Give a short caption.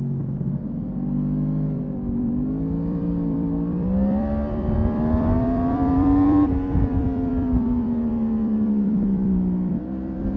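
Yamaha MT-10's 998 cc crossplane inline-four engine heard onboard, revving up and easing off again and again. The pitch climbs and drops several times.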